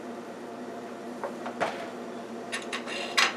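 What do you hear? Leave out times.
Kitchen handling sounds.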